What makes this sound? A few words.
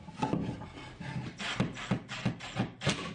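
wooden shelf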